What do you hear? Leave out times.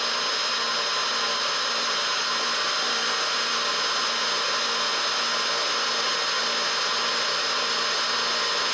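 Emco E25 CNC turn-mill lathe running a live-tool spindle that drills small holes in a turned metal part: a steady whirring with a high whine.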